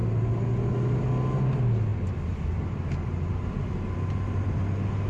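1986 Alfa Romeo Spider Veloce's 2-litre twin-cam four-cylinder engine pulling the car along a road, heard from the driver's seat over road noise. Its note climbs slightly for about two seconds, then drops and holds steady.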